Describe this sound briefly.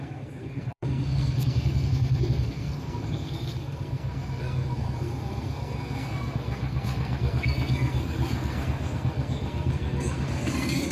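An engine running steadily, a low rumble with a fine regular pulse.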